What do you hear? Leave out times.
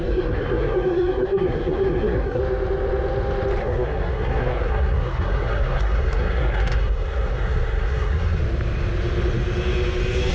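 Kugoo G-Booster electric scooter riding: a tonal motor whine over a steady low wind and road rumble.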